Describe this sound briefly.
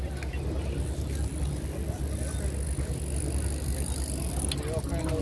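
Wind buffeting the phone's microphone: a steady low rumble, with faint voices of other people in the background.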